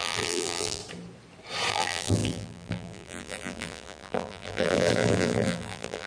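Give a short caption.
Teeth being brushed with a manual toothbrush.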